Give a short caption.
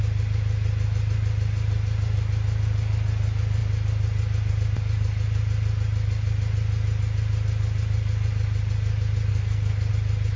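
Toyota Tacoma pickup's exhaust idling, heard close at the tailpipe: a loud, steady low drone with a fast, even pulse, while the tailpipe shakes. The old welds where the tailpipe joins the muffler are cracking, and the exhaust leaks there.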